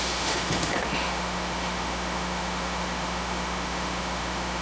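Things being handled and set down on a workbench: a few light knocks and rustles in the first second, with one sharp click about a second in. After that only a steady low electrical hum and hiss remain.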